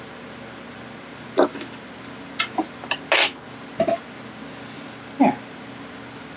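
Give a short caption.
Hard plastic clacks and knocks as clear acrylic die-cutting plates and a small die-cutting machine are handled and set down on the table.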